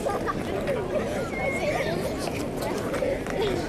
Maastricht, Pays-Bas - Children playing with bubbles
A street artist produces a colossal amount of bubbles. A swarm of children is trying to catch it. Some have full of dishwasher soap on their hair !
Maastricht, Netherlands, 20 October 2018, 15:30